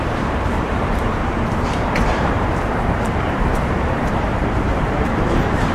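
Steady city street traffic noise: a continuous low rumble of cars and trucks moving along a busy avenue, with faint light clicks over it.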